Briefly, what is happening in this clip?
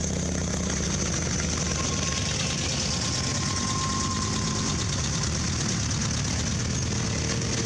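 A procession of motorcycles and a custom trike rolling slowly past at low revs, their engines running in a loud, steady, overlapping mix with the pitch shifting gently as bikes go by.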